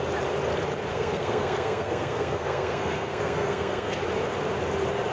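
Steady loud rush of air from large fans blowing wind across an indoor pool to fill the dinghies' sails, with a low hum underneath.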